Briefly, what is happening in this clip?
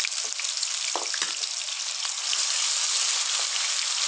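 Chopped onions frying in hot ghee in a wok: a dense, steady sizzle as they are stirred with a wooden spatula.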